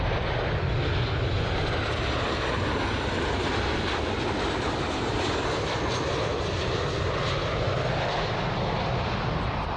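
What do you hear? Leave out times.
Jet noise from a Boeing 737-800 BBJ2's twin turbofan engines on final approach.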